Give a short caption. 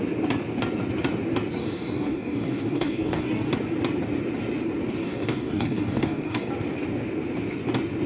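Electric locomotive and its train of passenger coaches rolling past, the wheels clicking rhythmically over rail joints over a steady rumble.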